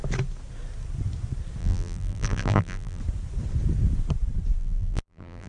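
Wind buffeting the camera's microphone, a loud, gusting low rumble with a few brief knocks of handling. It cuts off suddenly about four and a half seconds in.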